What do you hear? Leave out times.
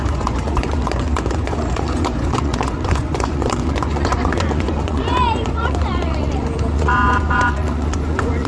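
Fire trucks' engines rumbling steadily, growing louder as the trucks approach, over crowd voices.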